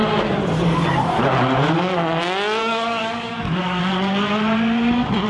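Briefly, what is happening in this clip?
Citroën DS3 WRC's turbocharged four-cylinder rally engine revving hard through a corner, its pitch rising and falling several times with sudden drops at gear changes, as the tyres skid on the tarmac.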